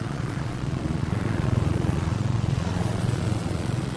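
Steady outdoor background noise, with a low rumble that swells about one and a half seconds in and then fades.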